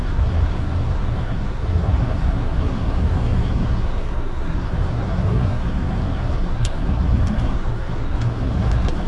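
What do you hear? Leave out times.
Flight-deck noise of a Boeing 747-8 on takeoff after V1: a loud, steady low rumble through the rotation and climb-out.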